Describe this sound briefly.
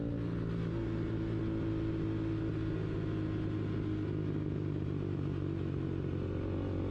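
Motorcycle engine running at a steady cruising speed, its note held level.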